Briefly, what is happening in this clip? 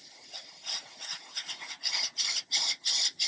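Airbrush with a 0.2 mm needle spraying at about one bar.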